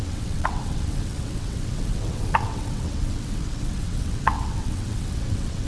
Downe, NJ, USA - wild turkey scuffle
I'm not sure of what happens to the wild turkey at the conclusion of this recording. A barred owl hoots from a nearby tree shortly before the obvious scuffle.